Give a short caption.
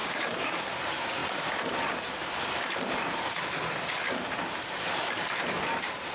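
Metalworking workshop din: machinery running steadily with frequent irregular metallic clicks and clanks of presses and parts.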